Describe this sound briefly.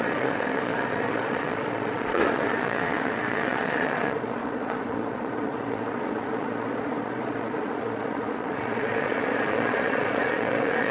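Manual metal lathe running at slow speed while single-point cutting internal threads in a barrel nut: a steady machine drone with cutting noise.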